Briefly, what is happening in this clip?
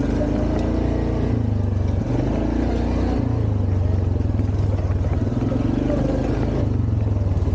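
ATV engine running under way.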